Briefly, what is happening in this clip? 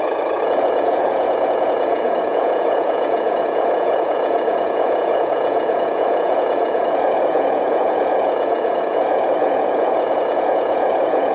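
Radio-controlled MAN truck pulling a brick-loaded flatbed trailer, running with a steady, unchanging mechanical whir.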